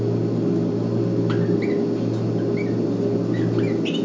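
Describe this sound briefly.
Canary chicks in the nest cheeping.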